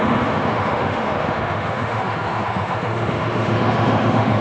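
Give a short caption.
Audi 2.3-litre AAR five-cylinder petrol engine idling steadily, so quiet it can barely be heard.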